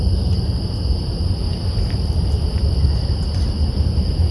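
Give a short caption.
A steady chorus of insects shrilling at constant high pitches, over a continuous low rumble.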